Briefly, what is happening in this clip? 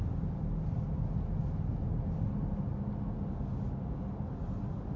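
Car engine and road noise heard from inside the cabin.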